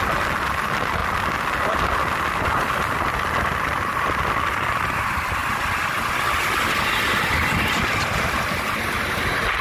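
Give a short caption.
Steady traffic noise of heavy trucks running on a highway: low engine rumble with tyre and wind noise, heard while travelling alongside them.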